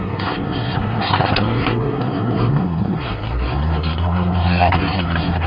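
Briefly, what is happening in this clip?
Off-road 4x4 engine running at low revs while crawling over a rough track, with the body rattling, creaking and knocking over bumps.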